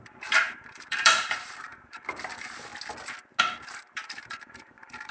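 Wooden spoon stirring soaked white beans in an aluminium pressure cooker, scraping and clacking against the pot, with a few sharp knocks.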